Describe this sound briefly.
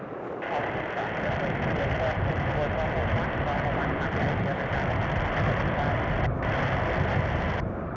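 Twin General Electric F414 turbofan engines of two F/A-18F Super Hornets running up and taking off on afterburner.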